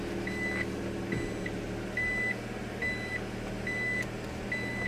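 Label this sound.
reversing beeper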